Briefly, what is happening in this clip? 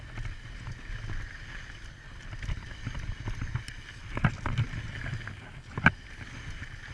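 Downhill mountain bike ridden fast down a dirt trail: a steady rumble and rattle of tyres, suspension and frame over the rough ground, with sharper knocks as it hits bumps.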